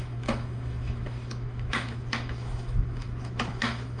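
Plastic coolant reservoir tank of a Yamaha VMAX being worked loose and pulled up out of the frame: a handful of sharp plastic clicks and knocks, the sharpest about two seconds in and near the end, over a steady low hum.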